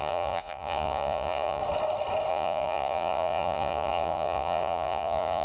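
Steady wind rush and rolling road noise on an action camera's microphone during a bicycle ride at about 18 mph, with a brief dropout under half a second in.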